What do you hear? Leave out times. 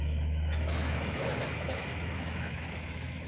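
Heavy diesel sugarcane trucks passing close by. The low engine drone is loud.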